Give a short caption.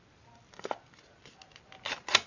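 A sheet of paper being folded and handled: scattered short, crisp paper crackles and snaps.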